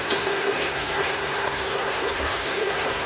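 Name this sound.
running water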